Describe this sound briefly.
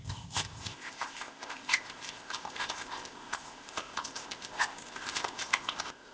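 Kitchen food-preparation noises.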